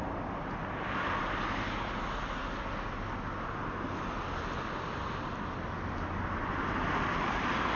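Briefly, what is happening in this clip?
Street traffic ambience: road vehicles passing by, their tyre and engine noise swelling and fading several times over a steady low hum.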